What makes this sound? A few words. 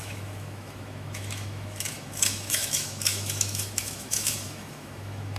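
knife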